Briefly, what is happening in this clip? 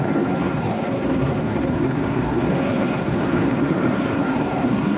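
U.S. Coast Guard MH-60T Jayhawk helicopter running on the ground with its rotors turning: a steady rotor and turbine noise, with a thin high whine that fades in and out.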